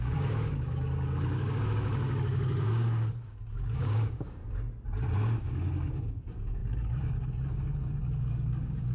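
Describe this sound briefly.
Rock crawler's engine running and revving up and down as the machine crawls over rocks.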